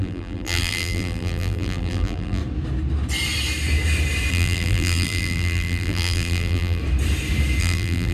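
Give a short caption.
Freight train of flat wagons loaded with long steel rails rolling past: a steady low rumble and clatter of wheels on the track.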